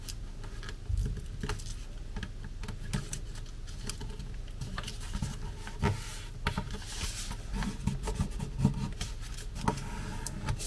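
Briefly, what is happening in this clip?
Sheet of origami paper being folded and creased by hand: faint rustling with scattered soft taps and crinkles.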